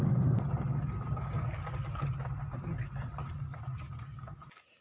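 Car running on the road, its low drone heard from inside the cabin, fading gradually and then stopping abruptly near the end.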